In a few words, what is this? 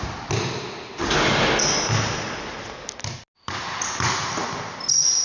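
basketball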